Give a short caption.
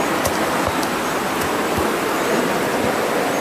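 Steady rush of a fast-flowing mountain stream.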